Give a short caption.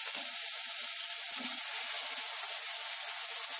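Chopped tomatoes sizzling steadily in hot mustard oil in a kadai.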